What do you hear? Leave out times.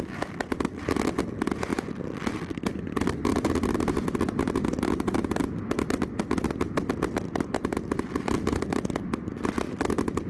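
Consumer firework cakes fired together in a finale: a dense, unbroken barrage of rapid bangs and crackle over a continuous low rumble.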